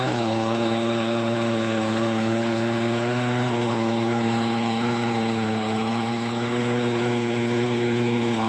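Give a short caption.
Two-stroke petrol chainsaw (iBELL) running at high revs while cutting through a green tree trunk.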